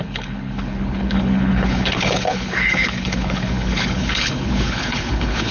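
Car engine idling steadily, heard from inside the cabin, with a sharp click near the start and scattered clicks and rustles as papers are searched for inside the car.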